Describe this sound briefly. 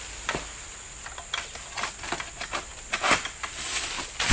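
Scattered light clicks and rustles.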